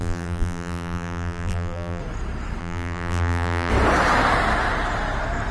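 A road vehicle passes, its noise swelling to a peak about three and a half seconds in and then fading, over a steady low rumble.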